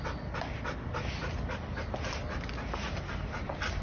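Belgian Malinois panting after play, faint quick breaths at about three a second.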